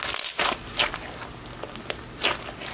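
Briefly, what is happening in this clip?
Thick raspberry cake batter slime being squeezed and stretched by hand, giving irregular crackles and squelchy pops.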